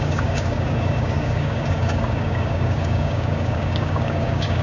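Ribeye steaks frying and simmering in liquid in a pan on a stovetop: a steady sizzle and bubble with a few scattered pops, over a steady low hum.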